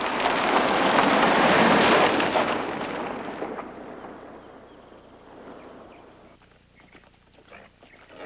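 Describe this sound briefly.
A car passes on a dirt road.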